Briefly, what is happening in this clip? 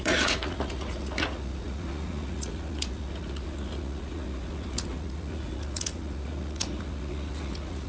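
Scattered small clicks and taps from handling the small metal parts of a disassembled iPhone 6s front screen assembly.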